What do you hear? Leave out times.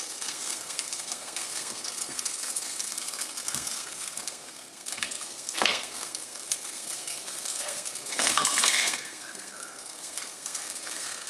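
Grated potato rösti sizzling steadily in a frying pan over a low heat, with occasional clinks and scrapes of a metal utensil against the pan and the steel cooking rings.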